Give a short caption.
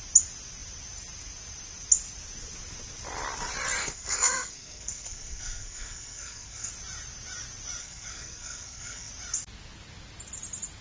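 Crows cawing.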